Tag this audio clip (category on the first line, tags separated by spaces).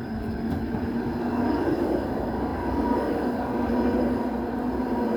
Sound effects > Vehicles
Tampere tram moderate-speed embedded-track passing-by